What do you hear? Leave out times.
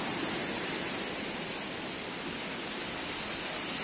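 Tiered waterfall.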